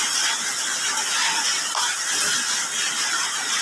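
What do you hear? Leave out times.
Kitchen knife filleting a small mackerel tuna on a bamboo cutting board: scattered soft scrapes and taps as the blade works along the backbone.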